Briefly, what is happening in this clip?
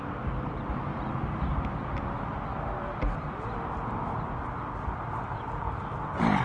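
Steady outdoor background noise, a continuous even hiss-like hum.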